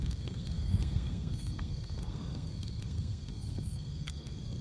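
A steady high chirring chorus of night insects, with scattered sharp crackles from a burning wood campfire.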